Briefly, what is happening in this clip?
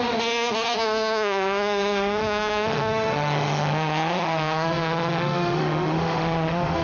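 Several autocross race cars' engines revving hard on a dirt track, their pitches rising and falling together and overlapping as the drivers work the throttle and change gear.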